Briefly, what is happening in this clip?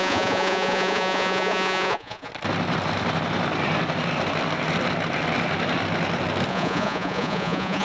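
Drag-racing engines at close range: a race car's engine crackles at idle in the pits.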